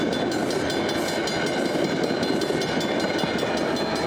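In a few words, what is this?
train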